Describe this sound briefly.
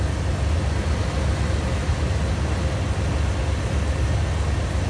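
Light single-engine propeller airplane's engine and propeller running steadily in flight, heard from inside the small cockpit as a loud, even, low drone.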